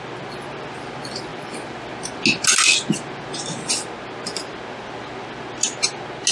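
Small clicks and taps of plastic and metal parts being handled while an ASUS RTX 3080 Strix graphics card is taken apart, with a louder cluster of clicks and rattles about two and a half seconds in and a few light ticks near the end.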